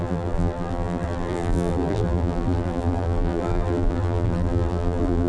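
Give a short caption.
Wind buffeting the camera microphone: a steady, loud rumbling noise with no break.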